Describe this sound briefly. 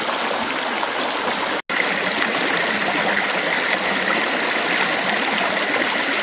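A small river flowing and splashing over rocks, a steady rush of water.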